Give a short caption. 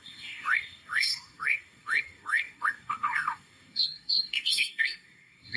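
White-rumped shama (murai batu) singing in separate phrases.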